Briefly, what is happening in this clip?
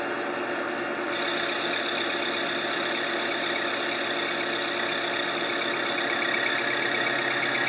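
Boye & Emmes 16-inch engine lathe running steadily under power with a machine whine, taking a turning cut on a wheel spacer.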